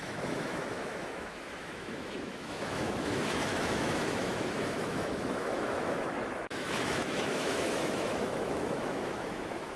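Wind and sea surf rushing over the microphone, a steady wash of noise that swells about three and a half seconds in, with a brief break about six and a half seconds in.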